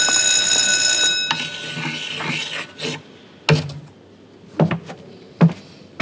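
An electric bell ringing steadily, cutting off suddenly about one and a half seconds in, then four sharp knocks spread over the last three seconds.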